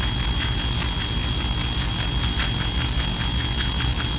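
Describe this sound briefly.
Steady room noise: a low rumble with a thin, steady high-pitched whine and faint scattered ticks.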